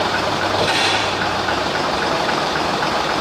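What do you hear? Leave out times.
AEC Routemaster bus idling on a brake roller tester during the rear-axle and handbrake test: a steady diesel and machinery drone with a few sharp clunks.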